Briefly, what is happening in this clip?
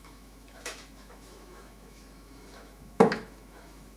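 Clinks and knocks of M1 Garand rifle parts and tools being handled and set down on a wooden workbench.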